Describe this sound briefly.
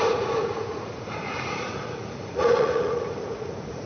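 A man breathing heavily, two loud breaths.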